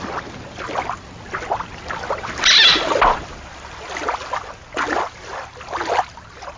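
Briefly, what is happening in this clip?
Shallow water sloshing and splashing as a hand lets a small plastic toy hammerhead shark go in it.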